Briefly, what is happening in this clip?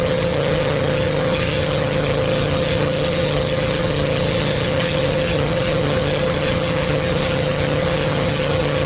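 Gas pressure washer engine running steadily.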